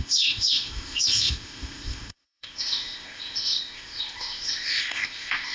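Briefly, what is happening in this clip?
Birds chirping.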